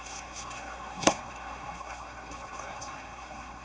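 Tarot cards handled and drawn from the deck: faint rustling and ticking, with one sharp click about a second in.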